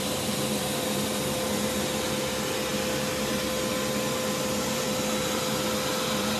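Woven plastic bag production machinery running steadily: a constant whirring hum with a steady tone and an even, low pulsing beat.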